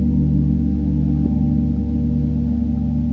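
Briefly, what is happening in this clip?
Meinl Eight Corners of Heaven mirror gong played quietly near the centre with a large soft mallet, giving a deep, rich sustained tone.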